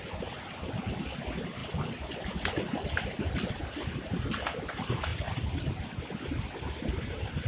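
A hooked bowfin splashing in the shallows at the river's edge as it is reeled in, several short splashes from about two and a half seconds in, over the steady rush of the flowing river and wind.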